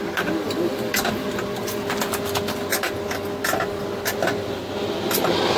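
Irregular sharp metallic clicks and clinks of tools and steel jack-stand hardware being handled under a car, over a faint steady hum.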